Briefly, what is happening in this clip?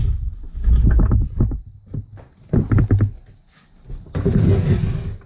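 Heavy thuds and knocks from a Kohler K301 cast-iron engine being turned over and set down on a wooden workbench.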